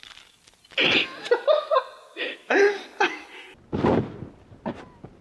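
A boulderer's loud effort grunts and yells as he pulls hard on the rock. About three to four seconds in, another grunt comes with a dull thud as he drops off the wall onto the crash pad.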